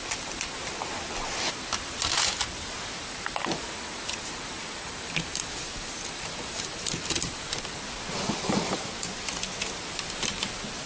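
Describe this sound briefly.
Irregular sharp plastic clicks of red LEGO bricks being pushed one by one into a LEGO-built rifle magazine, over a steady background hiss.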